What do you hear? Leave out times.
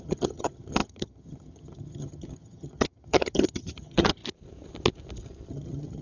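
A climber moving through cherry tree branches: irregular sharp clicks and rustles of twigs brushing and cracking, with metal climbing hardware clinking.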